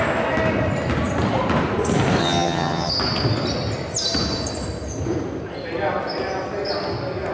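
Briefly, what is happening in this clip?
Basketball game in a gym: a ball dribbling on the hardwood floor, sneakers squeaking, and spectators and players shouting, all echoing in the large hall.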